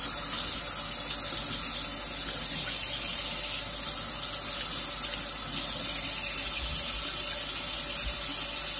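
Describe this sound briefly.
Kitchen tap running steadily into a stainless steel sink as fish is rinsed and rubbed clean under the stream, with a few faint knocks.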